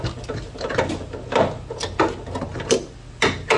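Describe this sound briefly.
Hand screwdriver driving small screws back into a sensor mount, a run of quick clicks and scraping.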